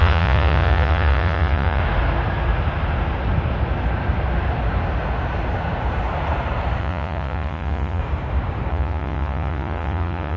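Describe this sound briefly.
Boeing 777 landing.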